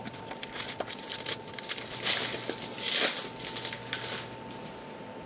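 Wrapper of a pack of baseball trading cards crinkling and tearing as it is pulled open by hand. The crackle is loudest in the middle and thins out near the end.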